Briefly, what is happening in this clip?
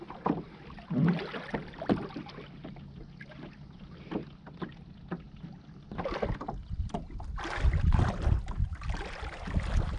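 Water splashing and lapping around a moving kayak, in many short irregular splashes.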